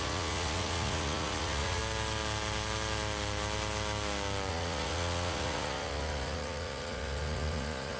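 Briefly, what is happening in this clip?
Chainsaw-powered capstan winch, its two-stroke chainsaw engine running.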